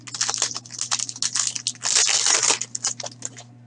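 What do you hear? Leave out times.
Foil hockey-card packs being pulled from a cardboard hobby box and torn open.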